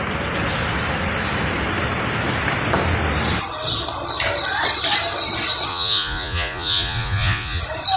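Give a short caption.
A steady high-pitched insect drone over a hiss of background noise.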